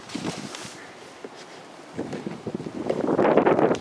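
Soft, irregular rustling and handling noise mixed with wind on the microphone, as fingers work at a padded vinyl door panel up close. It dips quieter in the middle and grows louder near the end.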